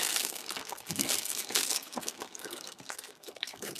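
Clear plastic bags crinkling and rustling as wrapped resin statue pieces are handled, loudest in the first second, then softer irregular crackles.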